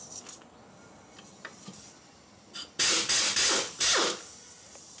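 Pneumatic wrench on an air hose firing in four short, loud bursts about three seconds in, the last one dropping in pitch. It is backing out a bolt to remove a bracket on a rusty front steering knuckle.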